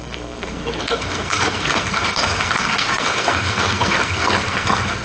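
Sparse hand clapping: sharp claps a little over two a second starting about a second in, then softer scattered claps.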